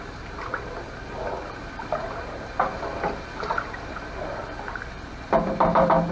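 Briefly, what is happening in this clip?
A wooden spoon stirring soap mixture in a metal saucepan with faint scraping.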